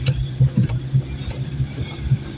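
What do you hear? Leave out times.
Car engine running steadily, heard from inside the cabin while driving slowly along a rough dirt track, with scattered knocks and rattles over the bumps.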